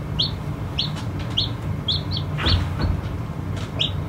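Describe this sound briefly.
A chicken chick peeping at hatching time.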